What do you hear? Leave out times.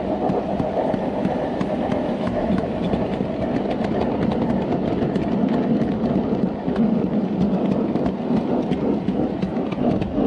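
7mm-scale model goods train running along the track: wheels rumbling and clicking over the rail joints.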